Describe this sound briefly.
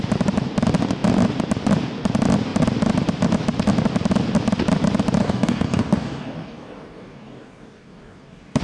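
Aerial firework shells bursting and crackling in a rapid barrage.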